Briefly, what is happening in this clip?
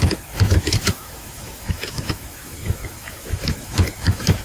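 Typing on a computer keyboard.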